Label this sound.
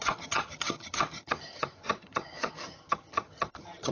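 cleaver chopping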